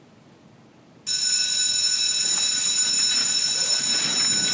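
Electric school bell ringing steadily, starting suddenly about a second in after near silence, signalling the end of class.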